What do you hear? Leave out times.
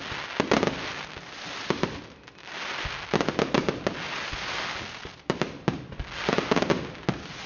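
Aerial fireworks display.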